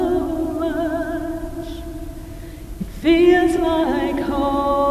Singer in the Chapter House, Worcester Cathedral, UK - Singer
A visitor singing in the echoing Chapter House enjoying the acoustics. I was wandering in the cloisters, heard her voice and managed to capture this clip. MixPre 3 with 2 x Sennheiser MKH 8020s + Rode NTG3.
England, United Kingdom, 12 September 2019